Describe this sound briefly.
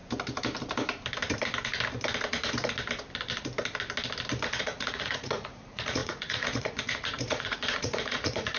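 Continuous typing on a mechanical keyboard with lubed Gateron Black linear switches and band-aid-modded stabilizers: a dense, unbroken run of key presses.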